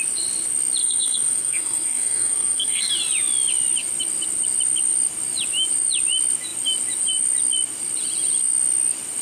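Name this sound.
hawk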